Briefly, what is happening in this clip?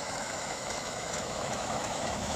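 Electric quad driving over packed snow.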